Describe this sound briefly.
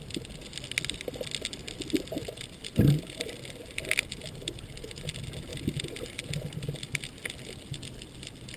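Underwater ambience as heard by a camera just below the surface.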